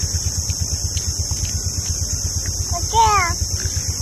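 A toddler's short, high-pitched babbling cry, falling in pitch, about three seconds in, over a steady low mechanical throb and a steady high hiss.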